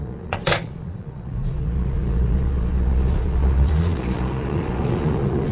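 Two quick knocks of a cleaver set down on a wooden cutting board, then a kitchen tap turned on, running steadily into a stainless-steel sink over a pineapple held under it.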